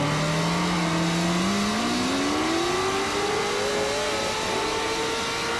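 A car engine running loud, its pitch climbing steadily for about two seconds and then holding at high revs, with a brief break near the end.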